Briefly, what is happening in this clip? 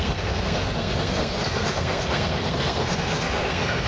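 Freight train passing, led by a CN SD70M-2 and a C40-8M diesel locomotive.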